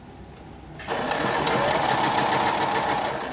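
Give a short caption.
Domestic sewing machine running in one steady burst of quick, even needle strokes, stitching an invisible zipper into a skirt seam.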